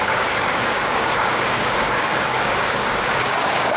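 Water pouring into a koi pond from an inlet pipe, a steady splashing rush.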